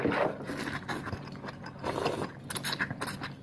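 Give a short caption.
Close-up eating sounds: a plastic spoon scraping a small ceramic bowl, and the chewing and crunching of mouthfuls of chicken soup and fried corn fritter, heard as many irregular clicks and smacks.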